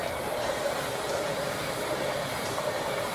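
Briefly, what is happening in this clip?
Intercity train hauled by a DB class 101 electric locomotive.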